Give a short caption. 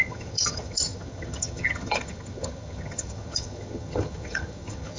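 Close-miked mouth sounds of a person eating amala with soup by hand: irregular wet clicks and smacks of chewing, a few of them loud, scattered through the whole stretch.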